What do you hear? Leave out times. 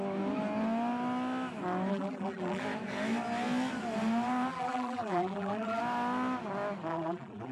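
Lada saloon race cars' four-cylinder engines revving hard as they slide through dirt-track corners, several cars in turn, the engine pitch climbing and dropping over and over with the throttle and gear changes.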